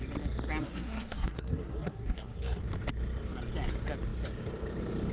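Handling noise of an action camera being gripped and pushed into a holder: repeated sharp clicks, knocks and rubbing against the camera body, over a steady low rumble, with voices.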